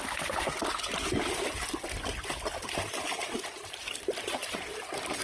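Dogs wading and splashing through a shallow, rocky creek, with irregular small splashes over the steady trickle of water running between the stones.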